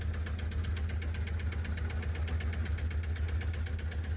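Boat engine running steadily: a low hum with a rapid, even beat.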